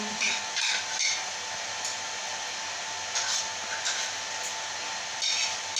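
Metal spoons clinking and scraping against ceramic plates while eating, in short, irregular clicks, some close together, over a steady background hum.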